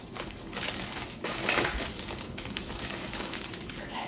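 Paper packaging of a pair of nylon stockings crinkling as it is handled, in irregular crackles that are loudest about halfway through.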